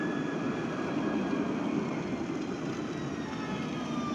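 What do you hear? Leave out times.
Nice T2 tram, an Alstom Citadis X05, pulling into a platform and braking to a stop.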